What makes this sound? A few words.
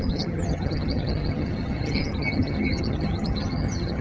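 songbird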